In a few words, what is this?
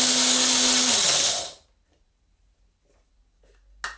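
coffee grinder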